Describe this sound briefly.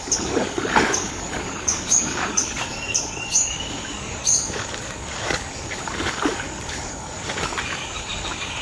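Water splashing and sloshing around a person wading in a shallow creek while working a snagged cast net free.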